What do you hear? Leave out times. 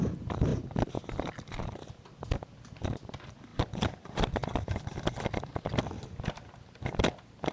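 Close rustling and handling noise on a webcam microphone.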